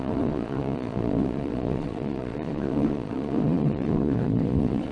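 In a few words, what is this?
thunder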